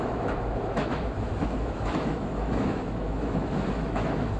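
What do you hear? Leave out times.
Subway train running through a tunnel: a steady rumble of wheels on rail with irregular clicks as the wheels pass over rail joints.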